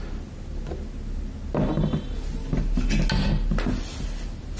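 A few light knocks and clinks as a glass wine bottle and a small shot glass are handled and set down on a table. The clearest knock comes about three seconds in.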